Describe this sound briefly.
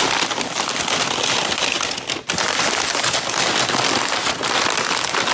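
Brown kraft-paper packing bag being pulled open and handled: a dense, continuous crinkling and rustling of stiff paper.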